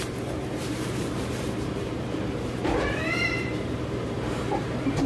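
A cat meows once about three seconds in, a single call that bends upward and is held for about half a second. A sharp knock comes near the end and is the loudest sound.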